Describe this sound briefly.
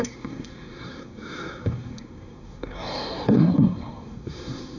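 Cardboard whisky gift box being opened and handled: flaps and sides rubbing and scraping, with scattered clicks and knocks as it is lifted and tipped.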